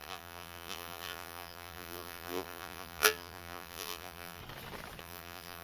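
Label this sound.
metal tool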